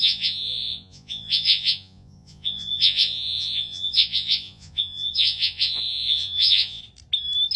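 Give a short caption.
Prenjak (prinia) songbirds singing in a duel.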